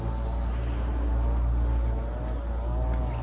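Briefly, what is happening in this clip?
Light clicks and rustles of bamboo stakes and twine being handled while a bean trellis is tied.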